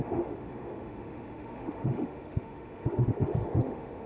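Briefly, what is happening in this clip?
Car cabin noise while driving: a steady road hum with irregular short low thumps.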